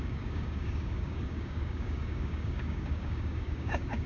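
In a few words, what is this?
cat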